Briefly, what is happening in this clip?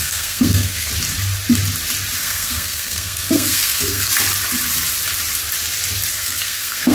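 Sliced mushrooms and chopped onions frying in butter and oil in a non-stick wok, stirred with a wooden spatula.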